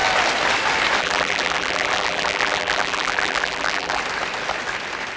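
Audience applauding steadily, the clapping slowly dying away toward the end.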